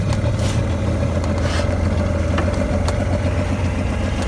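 Small boat's motor running steadily under way, a constant low engine note with a few light clicks over it.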